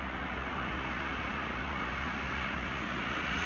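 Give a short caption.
Steady background road traffic noise.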